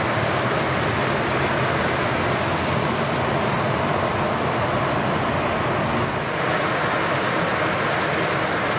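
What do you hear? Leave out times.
Kadıoğlu walnut huller running: a steady rushing noise from its spinning brush-lined drum and water sprays as walnuts tumble inside.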